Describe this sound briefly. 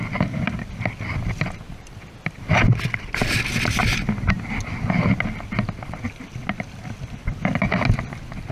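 Water splashing and sloshing around a landing net as a hooked grilse is played in to be netted, with sharp knocks and clicks scattered through it.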